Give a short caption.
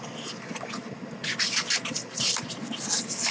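Non-glossy paper pages of a photo book being handled and turned by hand.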